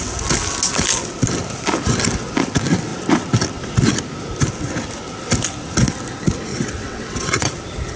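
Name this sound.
hoe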